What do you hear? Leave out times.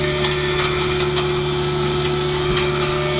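Kubota U55-4 mini excavator's diesel engine running steadily under load while driving a hydraulic brush cutter, a constant hum with a steady higher tone over it and a few brief cracks.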